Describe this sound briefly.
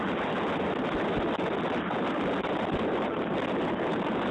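Loud, steady rushing of wind buffeting a phone microphone on the open deck of a boat under way at sea.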